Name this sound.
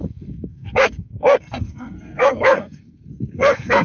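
dog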